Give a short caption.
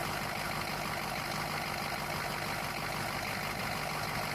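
A 1984 GMC's 6.2-litre V8 diesel idling steadily.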